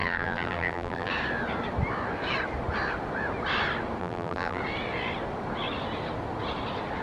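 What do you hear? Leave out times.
A flock of birds calling.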